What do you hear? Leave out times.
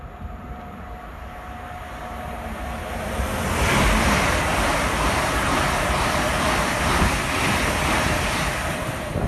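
Great Western Railway passenger trains running through a station at speed.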